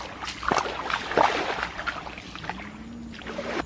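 Gentle water lapping and sloshing in the shallows at the shoreline, an irregular crackle of small splashes.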